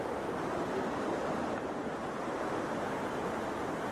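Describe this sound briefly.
Waterfall rushing.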